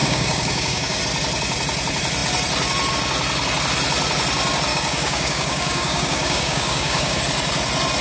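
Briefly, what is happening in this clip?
Engine-driven home-built bandsaw mill sawing a teak log: a steady engine drone under load with the hiss of the blade cutting through the wood, the hiss easing a few times as the feed slows.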